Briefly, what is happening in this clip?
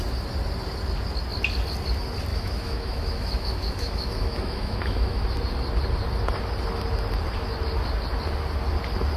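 Crickets chirping in a steady high trill that pulses in places, over a low background rumble.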